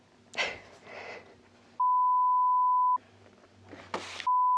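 Two censor bleeps, each a steady single-pitched beep that replaces the audio: the first starts about two seconds in and lasts about a second, the second starts about four and a half seconds in. Faint rustling comes between them.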